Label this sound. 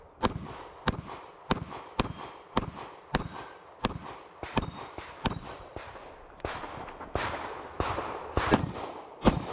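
pistol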